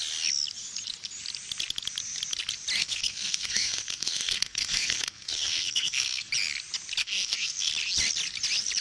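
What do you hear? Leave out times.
Recorded swiftlet calls: a dense, unbroken chorus of many rapid, overlapping chirps and twitters at a steady level. This is the outside lure call used in swiftlet bird-nest farming to draw swiftlets to a nest house.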